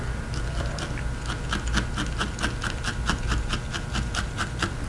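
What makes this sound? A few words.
felting needle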